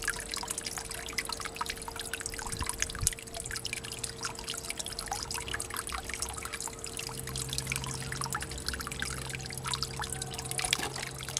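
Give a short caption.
Water trickling and splashing into a small garden pond from a vertical plastic pipe outlet, a constant patter of small drips and splashes, over a steady low hum.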